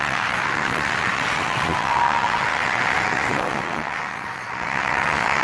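Lamborghini Gallardo's V10 creeping by at low revs, a low burble under a steady hiss of road traffic, with a brief lull about four seconds in.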